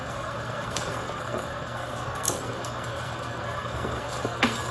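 Steady hiss and low hum of pots heating on the stove, with a few light knocks of pans and utensils near the end.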